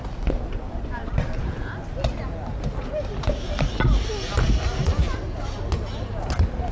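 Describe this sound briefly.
A ball bouncing on paving: a run of irregularly spaced thuds.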